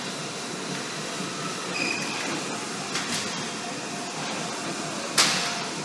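Steady background hum of room ventilation, with a fainter knock midway and one sharp knock near the end as hands catch and shift on a metal wall-mounted pull-up bar frame.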